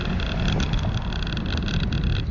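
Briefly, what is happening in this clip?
Scooter ride over rough city asphalt: a steady low rumble of wind and wheels, with occasional sharp jolts over cracks.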